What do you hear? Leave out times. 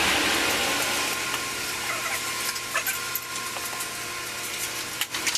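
Metal clinking and scraping of hand tools on engine parts, many small clicks, while the engine on the hoist is worked free of seized transmission dowel pins.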